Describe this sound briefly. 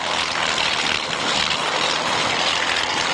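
Vintage biplane's radial piston engine running as it taxis.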